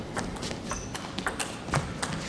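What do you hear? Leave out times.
Table tennis rally: a quick, irregular run of faint, sharp clicks as the celluloid-type ball is hit by the rubber-covered bats and bounces on the table.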